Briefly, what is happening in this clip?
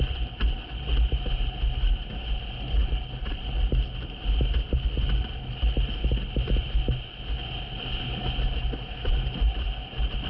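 Wind buffeting the microphone and water rushing and slapping under a windsurf board sailing fast through chop: a loud, steady rumble.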